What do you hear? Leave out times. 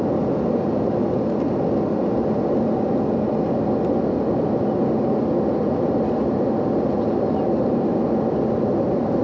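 Jet airliner cabin noise in flight: a steady, even rush of engine and airflow noise, heard from a window seat.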